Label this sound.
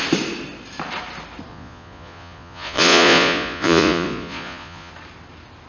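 softball bat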